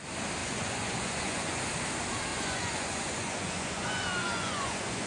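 Whitewater rapids rushing steadily over boulders, a loud continuous sound of churning water that starts just after the beginning.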